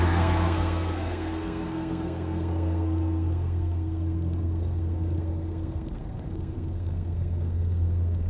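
A large gong ringing out after a strike and slowly dying away. Its bright shimmer fades over the first few seconds, while a deep low hum and a mid tone linger underneath.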